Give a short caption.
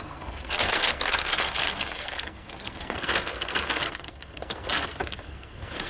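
Sheets of paper rustling and sliding as they are leafed through and pulled out from under an LP sleeve.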